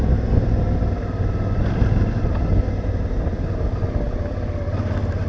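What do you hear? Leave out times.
Motorcycle engine running steadily while riding over a sandy dirt track, with a dense low rumble throughout.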